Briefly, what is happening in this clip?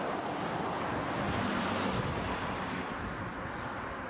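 Wind blowing over the microphone, a rushing noise that swells and eases.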